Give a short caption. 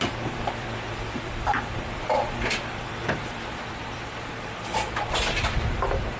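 Short sharp metal clicks and knocks from handling the parts of an electric fan motor and the tools used on it, a few at a time.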